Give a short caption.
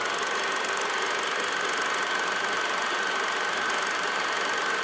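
Film projector running.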